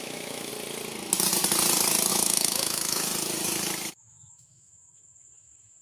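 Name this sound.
engine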